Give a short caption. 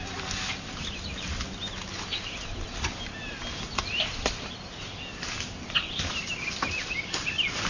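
Footsteps on the forest floor with small birds chirping rapidly and continuously.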